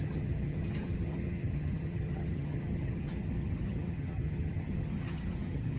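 Stadler GTW-D diesel railcar running, heard from the passenger cabin: a steady low engine drone with rail rumble underneath. A few light clicks are heard along the way.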